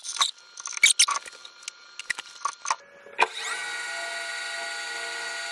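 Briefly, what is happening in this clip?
Scattered clicks and handling sounds.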